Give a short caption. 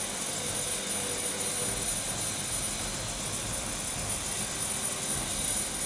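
Medical helicopter's turbine engine and rotor running steadily, with a high whine.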